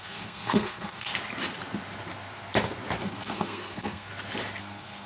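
Plastic action figure and sword being handled: scattered sharp clicks and knocks of hard plastic as the sword is worked into the figure's fist. The clearest come about a second in and about three seconds in.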